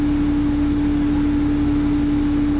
Sound effects > Vehicles
2003 New Flyer D40LF Transit Bus #2 (MiWay 0317)
I recorded the engine and transmission sounds when riding the Mississauga Transit/MiWay buses. This is a recording of a 2003 New Flyer D40LF transit bus, equipped with a Cummins ISL I6 diesel engine and Voith D864.3E 4-speed automatic transmission. This bus was retired from service in 2023.